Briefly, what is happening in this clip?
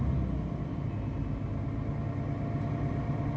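Mercedes-Benz Citaro G articulated bus heard from inside the passenger cabin while riding: the diesel engine and drivetrain run steadily.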